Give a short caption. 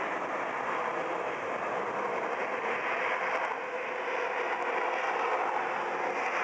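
F-15 Eagle fighter jet taking off.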